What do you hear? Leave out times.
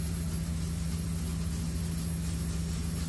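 High-speed passenger ferry's engines running at cruising speed: a loud, unchanging drone with a strong low hum.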